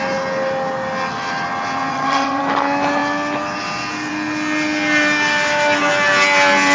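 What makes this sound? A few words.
model airplane engine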